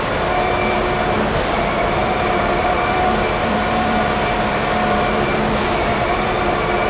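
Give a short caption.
Steady running noise of a vehicle.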